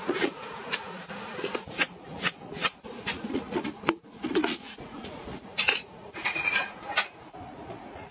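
Kitchen utensils being handled: a run of sharp clicks, knocks and scrapes of knives and cutting boards on a worktop.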